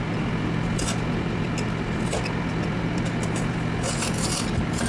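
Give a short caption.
Irregular sharp clicks and snips from a hand tool and small wiring parts being worked at a stage light's lamp socket, about a dozen spread across the stretch, over a steady low hum.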